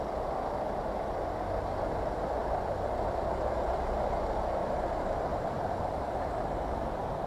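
Steady road traffic noise, with the low hum of engines of cars and a van running close alongside in slow, queued traffic.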